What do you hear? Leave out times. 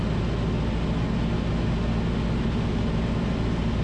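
Piston engine and propeller of a small single-engine airplane droning steadily in flight, with wind rushing past, heard from the cockpit.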